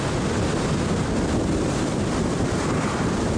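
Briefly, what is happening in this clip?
Steady wind rush buffeting the microphone of a camera on the hood of a moving car, over the hum of tyres on the road.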